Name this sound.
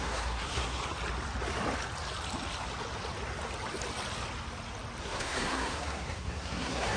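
waves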